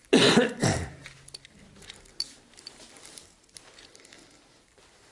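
A man coughing twice, close together, about a second in, followed by faint scattered ticks.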